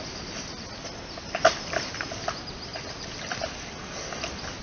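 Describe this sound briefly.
A bear at a bait barrel making scattered crunches and clicks.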